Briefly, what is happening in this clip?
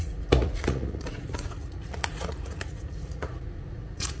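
Cardboard being cut and handled: irregular rubbing and scraping with a few sharp taps, over a low steady hum.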